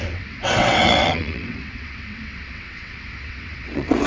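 A single short breath, a sharp intake or exhale close to the microphone, lasting under a second about half a second in; after it only faint room tone with a low hum.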